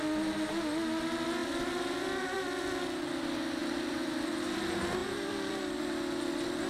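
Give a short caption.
ZMR racing quadcopter's brushless motors and 5-inch bullnose propellers running in flight.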